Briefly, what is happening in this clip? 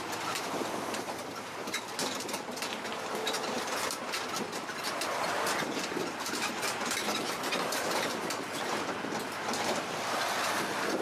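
Tourist road train rolling slowly, heard from inside its open carriage: steady engine and road noise under a constant rattle and knocking of the carriage.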